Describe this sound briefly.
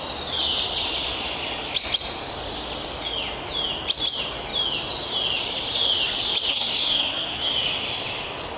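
Small birds chirping and twittering in quick repeated trills.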